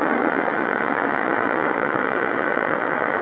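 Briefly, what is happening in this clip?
The six Progress D-18T turbofan engines of an Antonov An-225 Mriya at takeoff power on its takeoff roll: a loud, steady jet roar.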